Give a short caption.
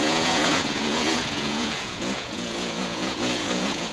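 Dirt bike engine revving up and down without a break as it climbs rough single track, heard from the rider's helmet camera.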